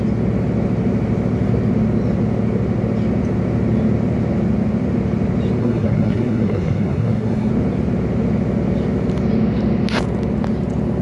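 Steady low drone of a large ship's engines heard from its deck, an even hum that holds unchanged throughout. A single sharp click about nine and a half seconds in.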